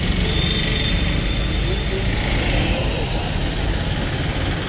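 Busy road traffic: a steady low rumble of passing cars, auto-rickshaws and motorbikes, with faint voices of people close by and a thin high whine in the first couple of seconds.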